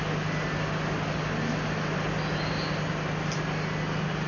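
Steady low hum over an even background hiss: room tone with no speech.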